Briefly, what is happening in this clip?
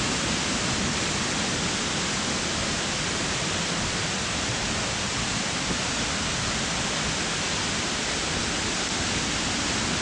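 Steady, even rush of a waterfall and the river below it.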